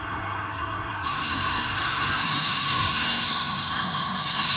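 An electric grinder's motor hums steadily; about a second in, a steel knife blade is pressed to the spinning wheel and a steady high grinding hiss sets in as the edge is reground.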